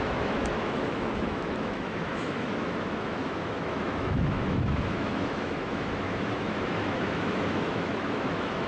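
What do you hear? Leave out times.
Gulf of Mexico surf breaking gently on the beach below, a steady wash that rises and falls slowly.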